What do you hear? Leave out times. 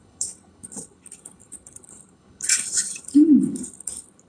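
Paper napkins and food wrappers rustling and crinkling in short, irregular bursts as they are handled at a meal.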